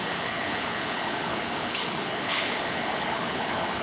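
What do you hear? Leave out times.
A stopped R160A subway train with a steady hum and hiss from its running equipment.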